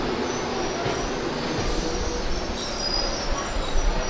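Passenger train at a station platform: a steady noise of the coaches, with a few thin, high squealing tones about three and four seconds in.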